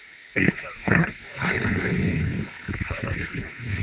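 Skis scraping on packed snow as a skier pushes off: two sharp scrapes about half a second and a second in, then a steady rumbling slide downhill, with wind rumbling on a helmet-mounted action camera's microphone.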